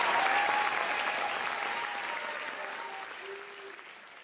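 Audience applause, fading out steadily to near silence.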